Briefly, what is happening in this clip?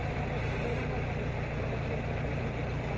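A vehicle engine idling steadily, a continuous low rumble.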